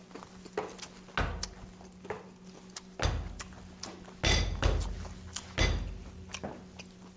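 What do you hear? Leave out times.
Kitchen items knocking against a countertop.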